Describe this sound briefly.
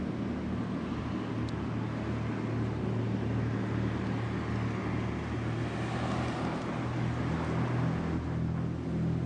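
Lifeboat's diesel engines running steadily as it heads out to sea: a low drone whose pitch shifts a few times as the revs change, over a wash of surf.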